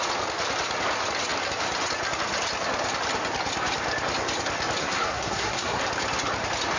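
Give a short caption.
DT-20 tractor's single-cylinder diesel engine running steadily under load with a rapid, even beat while it pulls a hay rake.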